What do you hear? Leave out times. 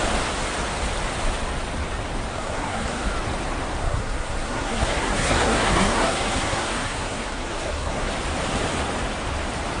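Sea waves washing onto a beach: a steady surf hiss that swells and ebbs.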